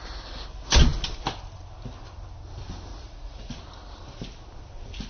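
A single loud, sharp knock about half a second in, then faint, evenly spaced steps.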